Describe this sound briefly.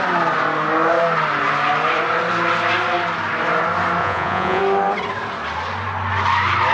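Single-turbo Rocket Bunny Toyota GT86 drifting: the engine revs rise and fall as the throttle is worked, with the tyres squealing through the slides.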